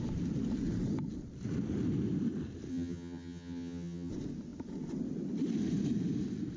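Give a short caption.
Sea surf breaking and washing up a pebble shore, with wind rumbling on the microphone.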